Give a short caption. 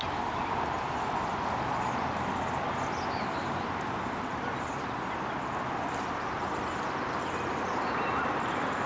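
Steady outdoor background rush.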